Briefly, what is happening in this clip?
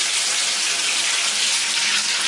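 Breaded potato pieces frying in hot oil.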